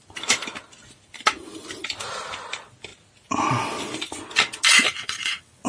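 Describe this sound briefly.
Handling noise of a vacuum cleaner's electric motor being taken apart by hand: its plastic and metal parts clicking and scraping as the armature is pulled out of the housing, with several sharp clicks scattered through and short stretches of rubbing between quiet gaps.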